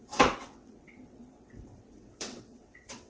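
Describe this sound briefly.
Kitchen knife cutting squash on a wooden cutting board, the blade knocking the board in irregular strokes.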